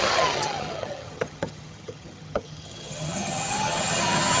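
A 1 hp three-phase induction motor on an XSY-AT1 variable frequency drive, jogged at 20 Hz. Its whine falls in pitch as it ramps down to a stop about a second in. A few light clicks follow, then the whine rises again as the motor ramps back up to a steady jog speed near the end.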